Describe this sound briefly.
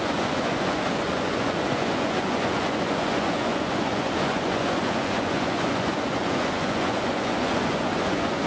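Rushing white water of the Nile, loud and steady.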